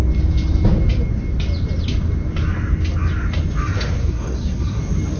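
Outdoor ambience: a low steady rumble, with a few distant bird calls from about one and a half to four and a half seconds in.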